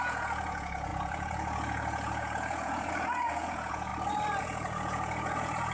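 Farm tractor's diesel engine running steadily under load as the tractor struggles in deep mud, its log-wrapped rear wheels churning. Voices shout now and then over the engine.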